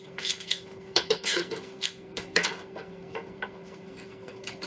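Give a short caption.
Steel bar clamps on a wooden tabletop glue-up being handled and tightened.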